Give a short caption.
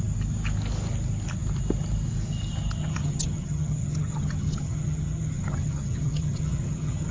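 Macaque biting and chewing a soft fruit, heard as faint scattered clicks. Over it runs a steady low rumble and a thin, steady high whine.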